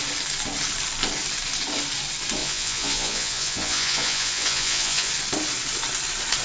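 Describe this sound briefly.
Diced potatoes frying in hot oil in a non-stick pan with a steady sizzle.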